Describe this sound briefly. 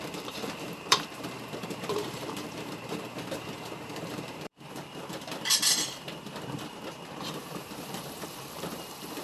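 A pot of pork adobo simmering on the stove with a steady bubbling rumble, broken by a few sharp clicks and knocks.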